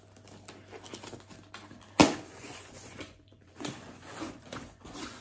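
A cardboard box and its packaging being handled on a table: light rustling and tapping, with one sharp knock about one and a half seconds in.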